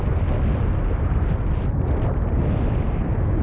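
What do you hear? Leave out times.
Strong wind buffeting the camera microphone in a steady heavy rumble, mixed with the rush of water as a kiteboard planes across choppy sea.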